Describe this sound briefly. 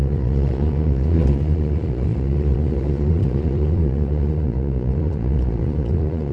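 Engine running steadily with low road rumble, heard from inside a moving vehicle at a constant cruising speed.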